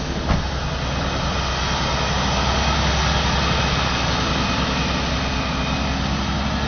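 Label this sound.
snowplough truck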